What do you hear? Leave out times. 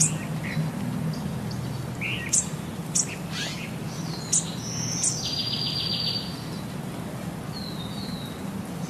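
Birdsong.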